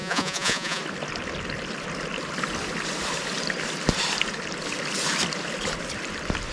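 Gently running water: a soft, steady hiss with small scattered drips and clicks, one sharper click about halfway through.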